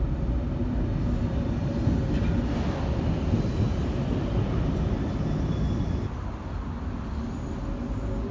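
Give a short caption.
Electric commuter train accelerating away from the platform, its traction motors whining in several rising tones over the rumble of wheels on rail.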